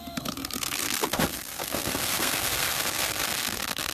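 A bucket packed with Roman candle charges goes off all at once: a quick run of sharp bangs in the first second and a half, then a loud continuous hissing and crackling as the mass of composition burns. It cuts off abruptly near the end.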